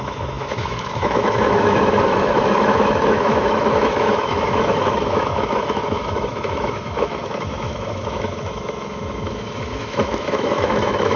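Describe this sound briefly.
Belt-driven electric grain mill running as it grinds dried corn kernels into meal for duckling feed, a steady mechanical grinding.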